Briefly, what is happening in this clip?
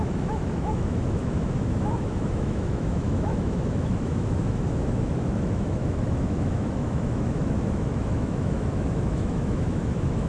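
Wind rumbling on the microphone over the steady wash of ocean surf.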